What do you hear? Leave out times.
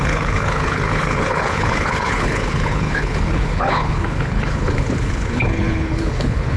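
A steady low engine-like rumble runs throughout, with brief snatches of people's voices in the background.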